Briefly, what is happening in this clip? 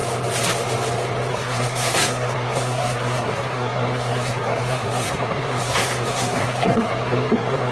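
A steady low electrical hum, with scattered short knocks and clatters of kitchen cupboards and cookware being handled.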